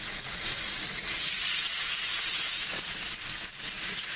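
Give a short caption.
Spice-coated fish shallow-frying in hot oil in a pan, a loud, steady sizzle with a few faint clicks.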